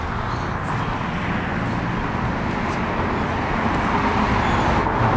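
Steady ambient noise with a low rumble, like traffic or road noise, with no distinct events.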